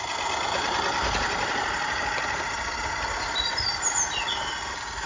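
Steady outdoor background noise, with a few faint bird chirps about three and a half seconds in.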